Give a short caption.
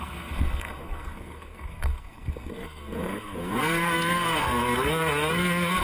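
KTM 125 two-stroke motocross bike engine heard from on board.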